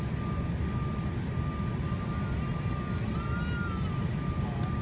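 Airliner cabin noise on final approach: a steady low rumble with a thin steady whine running above it.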